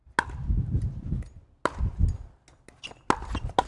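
Pickleball paddles striking the plastic ball in a rally: sharp, hollow hits about a second and a half apart at first, then quicker near the end, with a few lighter clicks between.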